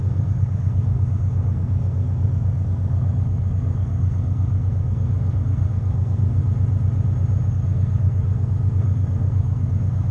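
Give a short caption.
Semi-truck diesel engine running with raised revs, heard from inside the cab, to build air-brake pressure toward 120–125 psi.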